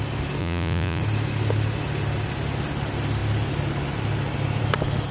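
Toyota FJ Cruiser's V6 engine idling steadily, a low even hum, with a couple of short clicks near the end.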